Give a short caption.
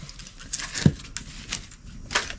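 Rustling and tearing with scattered sharp clicks and knocks, typical of hands working over food, such as pulling apart and cleaning wild mushrooms.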